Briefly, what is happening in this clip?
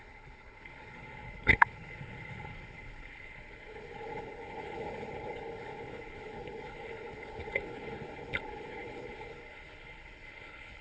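Underwater ambience picked up through a waterproof camera housing on a speargun.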